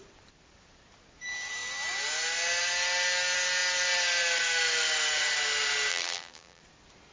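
Milwaukee cordless drill driving a 10-24 bottoming tap into the oak hub of a spool, its motor running for about five seconds. The motor whine rises in pitch as it starts, holds steady, then drops as it stops.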